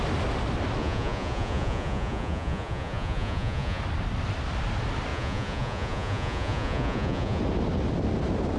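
Surf breaking and washing over the rocks of a rock jetty, with wind buffeting the microphone in a steady low rumble.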